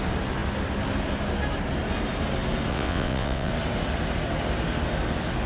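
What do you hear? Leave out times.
Steady parking-lot traffic noise from cars.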